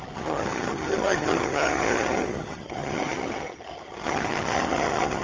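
Steady rushing noise from fast movement down the mountain, with a voice calling out briefly about one to two seconds in.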